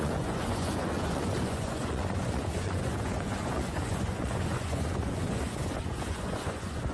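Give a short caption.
Wind buffeting the microphone out on open water: a loud, steady rushing rumble that flutters unevenly, with no engine tone heard.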